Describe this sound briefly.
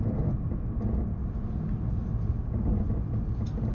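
Steady low rumble inside an E7 series Shinkansen car standing at a platform, with faint scattered clicks over it.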